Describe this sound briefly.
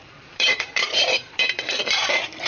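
A metal spoon scraping and clinking against a metal cooking pot in a quick, irregular series of strokes, as thick beef curry is spread over a layer of rice.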